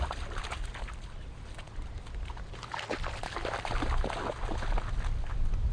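Muddy water sloshing and splashing as dogs wade through a shallow flooded field edge, in scattered irregular splashes over a steady low rumble.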